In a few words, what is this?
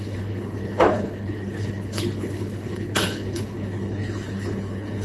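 machine hum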